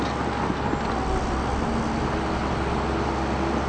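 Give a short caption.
Shantui crawler bulldozer's diesel engine running steadily as the dozer pushes dirt and rock.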